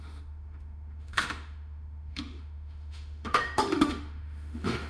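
Dishes and kitchen items clattering as they are handled and set into a plastic dish rack: a knock about one and a half seconds in, another a second later, a quick run of clatters around four seconds, and one more near the end. A steady low hum runs underneath.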